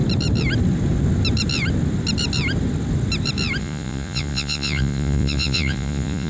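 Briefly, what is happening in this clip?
Red-wattled lapwing calling.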